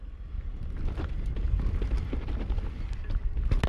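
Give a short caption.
Mountain bike descending a dirt trail at speed: wind buffets the chest-mounted microphone with a deep rumble over the noise of tyres on dirt and the rattle of the bike.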